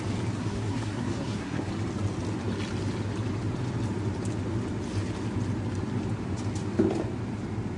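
Water being poured into a large cooking pot over pieces of chicken, a steady running-water sound.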